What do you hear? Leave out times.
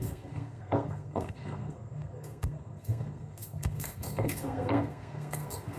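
Wooden rolling pin rolling and knocking on a stone countertop as puri dough is rolled out, with metal bangles on the wrists jingling in irregular clicks and rattles. A steady low hum runs underneath.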